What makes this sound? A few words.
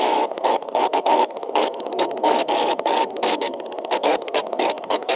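microphone noise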